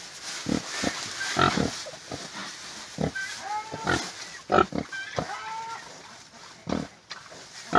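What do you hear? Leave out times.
Pigs eating freshly cut pasture grass: irregular chewing and grunting, with short squeaky calls in small clusters now and then.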